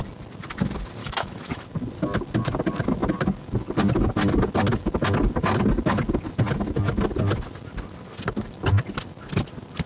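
A hand-held resistance spot welder with angled prongs at work on a car body panel flange: many quick, irregular clicks and knocks as it clamps and welds, busiest in the middle of the stretch.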